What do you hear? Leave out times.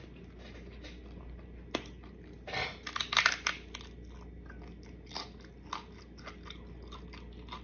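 Someone eating tacos close to the microphone: irregular crunching bites and chewing.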